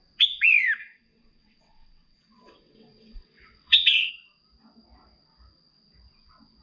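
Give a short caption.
Female red-whiskered bulbul calling.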